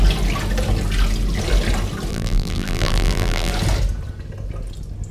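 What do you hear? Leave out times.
Kitchen sink tap running, the stream splashing over a beef brisket held under it and into the sink as the cure is rinsed off.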